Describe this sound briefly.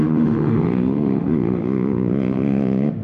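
A pack of racing ATVs running at high throttle, engines revving loudly, with the pitch sweeping up and down as the quads accelerate and pass.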